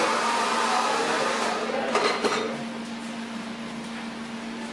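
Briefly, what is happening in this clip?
Hand-held hair dryer running with a steady hum and rush of air.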